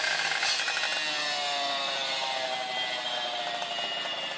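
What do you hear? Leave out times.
Rescue extraction saw cutting, its motor whine dropping in pitch under load and climbing back several times.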